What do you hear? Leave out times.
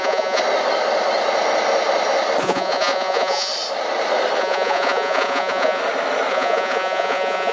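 Radio-controlled model construction machines running: a steady whirring whine from their small electric motors and hydraulic pump.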